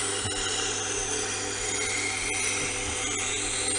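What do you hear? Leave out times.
A Tormek wet grinder's motor runs with a steady low hum while a kitchen knife held in a jig is ground against the turning wheel, giving a continuous scraping hiss of steel on the wheel.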